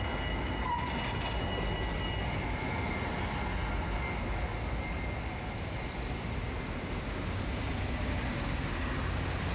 Rotterdam, Stadhuis, Rotterdam, Netherlands - Weena rotonde
Traffic jams, trams, cars, motorcycles, people. Very busy area in the city, especially on a Friday afternoon.